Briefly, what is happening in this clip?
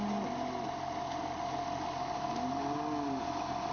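A John Deere tractor's engine runs steadily while pulling a square-bale feeder that is breaking out hay, with a steady whine from the machinery.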